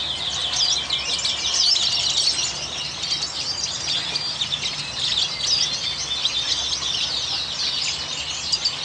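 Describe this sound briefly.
A chorus of many small caged birds, canaries among them, chirping and twittering continuously in a dense mix of quick high chirps and trills.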